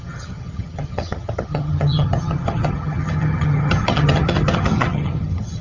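Buttons on a Philips TV remote control being pressed over and over, making a string of light, irregular clicks that come thicker about four seconds in, over a low rumble.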